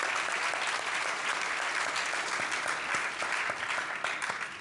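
Audience applauding: many hands clapping densely, then thinning and fading away near the end.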